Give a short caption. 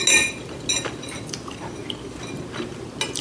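Metal chopsticks clinking and scraping against a ceramic plate.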